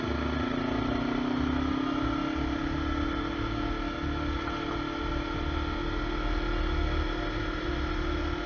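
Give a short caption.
Kawasaki KLE400's parallel-twin engine pulling steadily uphill under throttle.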